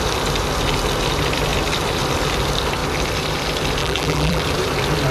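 Fish steaks frying in hot oil in a kadhai, the oil sizzling steadily with many small crackles.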